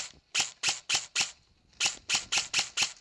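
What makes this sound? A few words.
airsoft gun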